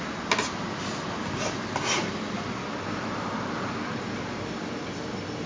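Kitchen knife tapping a few times on a plastic cutting board, with a short scrape about two seconds in as chopped cabbage and carrot are pushed together. A steady hum of room noise runs underneath.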